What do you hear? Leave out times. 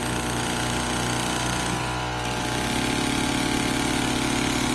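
Miniature brass two-cylinder compound steam engine running fast with an even, rapid chuffing rhythm.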